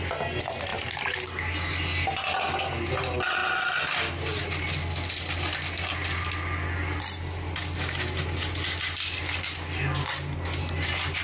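Kitchenware clinking and knocking irregularly, with ingredients going into a glass jar of milk, over a steady low hum.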